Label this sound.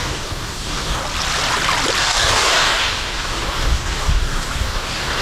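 sea waves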